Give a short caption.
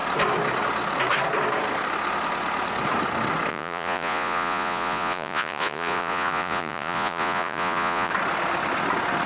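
Case backhoe's four-cylinder diesel engine running steadily, with several sharp knocks scattered through.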